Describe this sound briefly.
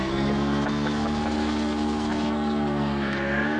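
Old car's engine running as the car drives off, its note climbing as it gathers speed.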